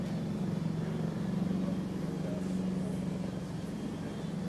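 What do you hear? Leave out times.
A steady low hum that shifts slightly in pitch, over the general background noise of a grocery store.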